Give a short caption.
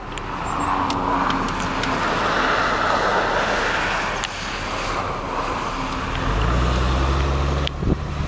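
Car engine and road noise heard from inside a moving car, steady, with a few sharp knocks.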